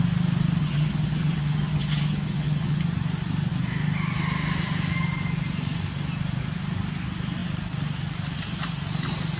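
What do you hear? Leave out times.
Outdoor ambience: a steady high chirring of insects over a low steady hum.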